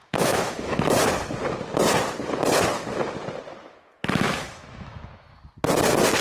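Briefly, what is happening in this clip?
A 500-gram, 20-shot firework cake (JL2048S Indian Chief) firing shot after shot.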